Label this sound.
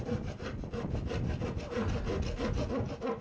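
handsaw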